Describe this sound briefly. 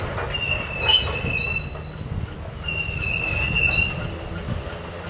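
Hopper cars of a slow-moving coal train rolling past, with a steady low rumble and clacks of the wheels over the rail joints.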